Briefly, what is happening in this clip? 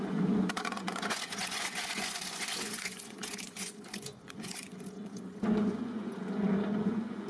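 Twin-shaft shredder running with a steady hum.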